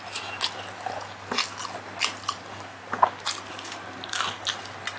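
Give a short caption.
Close-miked chewing and mouth sounds of a person eating chicken liver and gizzard adobo by hand.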